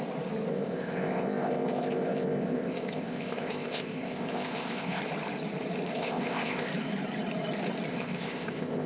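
Steady hum of a distant motorboat engine, heard over light wind and water noise, with a few faint clicks.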